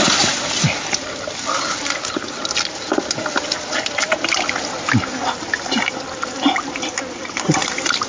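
Gloved hands squelching and sloshing through thick wet mud, with irregular short wet smacks and clicks.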